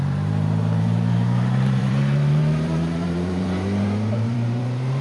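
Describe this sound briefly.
Sport motorcycle engines idling steadily at close range.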